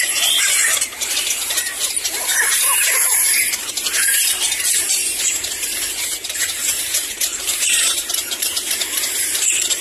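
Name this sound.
cormorant chick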